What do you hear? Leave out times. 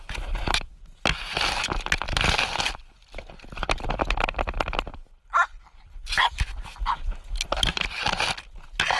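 Camera strapped to a dog, rubbing and knocking on its mount as the dog moves through leaf litter and brush: irregular scraping, crackling and sharp knocks over a steady low rumble.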